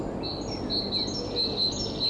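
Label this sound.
songbird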